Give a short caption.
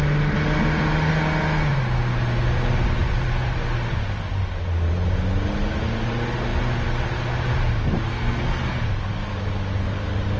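Off-road 4x4's engine pulling the vehicle along a track, heard from inside the cabin.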